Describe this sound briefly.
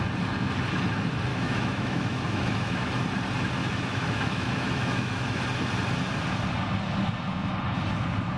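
John Deere 9560STS combine running steadily while harvesting corn and unloading through its auger, with the grain-cart tractor working alongside: a constant low engine drone with steady hum tones over an even mechanical hiss.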